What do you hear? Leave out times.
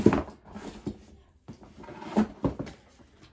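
Handling noise from an aluminium tripod and small parts being moved over a cardboard box: irregular knocks, clatter and rustling.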